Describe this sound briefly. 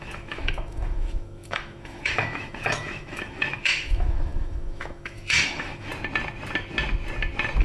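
Wooden rolling pin rolling out yeast dough on a floured countertop.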